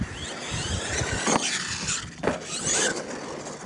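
R/C monster truck's motor and drivetrain whining, the pitch rising and falling with the throttle, over tyres scrabbling on dirt. Two sharp knocks come about one and a half and two and a half seconds in.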